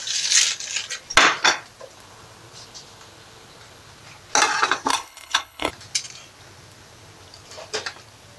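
Kitchen dishes clattering: after some soft scraping, a china plate with a metal spoon in it is set down on a stone counter with a sharp clack about a second in. Around four and a half seconds in come a few clinks and knocks from a metal tray as a raw whole chicken is moved about on it.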